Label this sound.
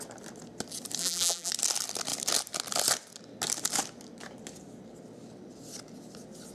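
card pack wrapper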